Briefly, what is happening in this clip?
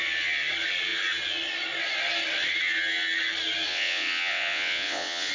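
Angle grinder with an abrasive cutting disc cutting through a steel I-beam, a loud steady grinding whine.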